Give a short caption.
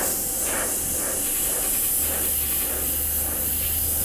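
Gravity-feed airbrush spraying paint in a steady hiss.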